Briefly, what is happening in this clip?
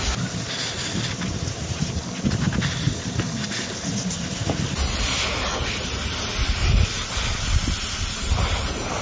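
Compressed-air blow gun hissing as it blows over a CRT television's circuit board and deflection yoke, in several stronger bursts of air.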